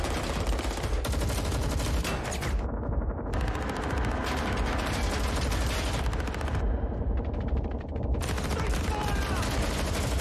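Several automatic rifles firing at once in a long, rapid volley, easing off briefly twice before stopping near the end, over a steady low rumble.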